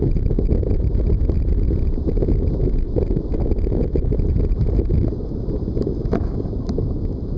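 Wind buffeting the microphone over rushing water and spray as a Hobie 16 catamaran sails fast. Near the end a few sharp ticks.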